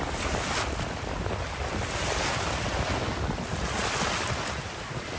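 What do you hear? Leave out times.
Wind buffeting the microphone over small waves washing on the beach.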